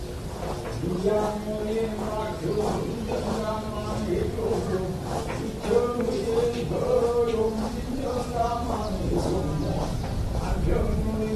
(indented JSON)
{
  "title": "실상사 Shilsang Temple - 실상사",
  "date": "2017-05-05 11:00:00",
  "latitude": "35.64",
  "longitude": "126.58",
  "altitude": "74",
  "timezone": "Asia/Seoul"
}